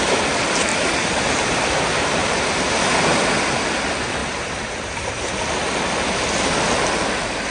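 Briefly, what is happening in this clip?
Calm Black Sea surf: small waves breaking and washing up the shore.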